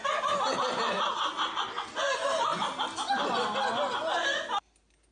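Laughter, a quick run of chuckles and giggles, cutting off abruptly almost five seconds in and leaving near silence.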